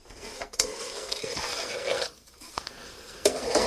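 Handling noise as a fiberglass model-aircraft cowling is slid off the front of the fuselage: a scraping rustle for about two seconds with a sharp click in it, then quieter clatter and another click near the end.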